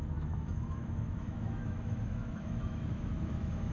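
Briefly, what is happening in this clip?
Steady droning hum inside a parked Boeing 787-10 airliner's cabin, from its air-conditioning and ventilation.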